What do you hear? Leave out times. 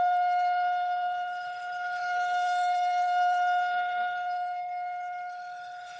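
Federal Signal 2001-SRN electromechanical rotating warning siren sounding its steady full-alert tone. The pitch holds level while the loudness swells and fades as the horn turns toward and away.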